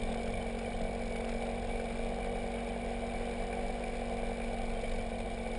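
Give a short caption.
Motorcycle engine running at a steady cruise, with road noise.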